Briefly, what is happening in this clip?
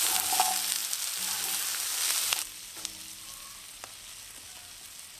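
Meat, onions and peppers sizzling on a hot round steel griddle.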